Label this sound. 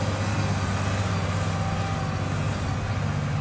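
tractor engine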